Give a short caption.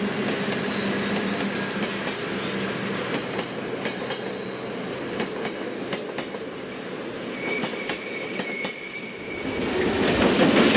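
HO scale model trains running on the track: a steady motor hum with wheels clicking over the rails.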